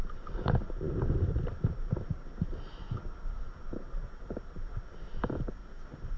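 Small waves slapping against the hull of a stand-up paddleboard: irregular low knocks and thumps over a low rumble.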